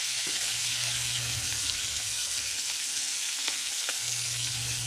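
Blackened red snapper fillets sizzling steadily in butter in a nonstick frying pan, with a few light scrapes of a spatula. A low hum underneath stops about two seconds in and comes back about two seconds later.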